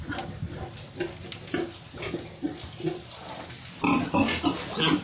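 A sow in labour grunting softly, in short grunts about twice a second; about four seconds in, louder and busier pig sounds set in.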